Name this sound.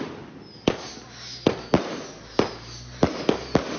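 firework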